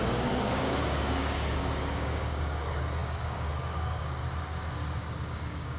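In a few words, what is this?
tractor engine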